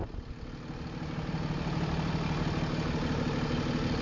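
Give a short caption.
Cummins 6.7-litre turbo diesel idling steadily, heard close up with the hood open. Its PTO belt and clutch are new and do not slip.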